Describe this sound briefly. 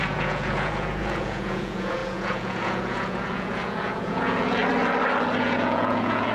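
Goodyear FG-1D Corsair's Pratt & Whitney R-2800 Double Wasp, an 18-cylinder radial, running hard in flight with its propeller.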